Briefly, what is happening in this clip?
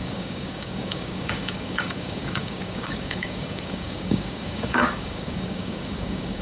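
Sparse small clicks and ticks of a plastic lip-gloss bottle and its cap being handled and opened, over near silence.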